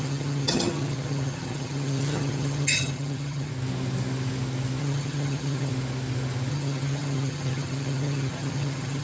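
Steady low mechanical hum, with two short metallic knocks about a half and two and a half seconds in, as of a frying pan knocking on the gas stove's grate.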